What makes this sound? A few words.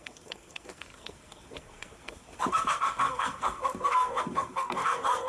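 chicken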